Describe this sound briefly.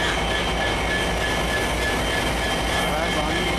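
An Amtrak diesel passenger train running alongside a station platform.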